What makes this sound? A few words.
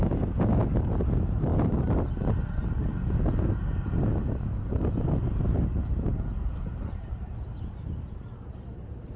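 wind noise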